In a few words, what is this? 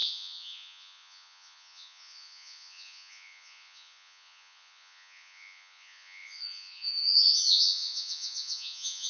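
bird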